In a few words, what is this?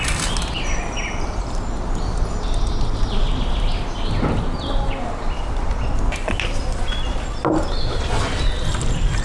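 salt sprinkling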